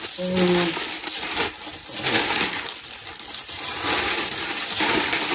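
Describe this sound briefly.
A thin plastic carrier bag crinkling and rustling as hands rummage in it and lift out a plastic-wrapped bag of spinach.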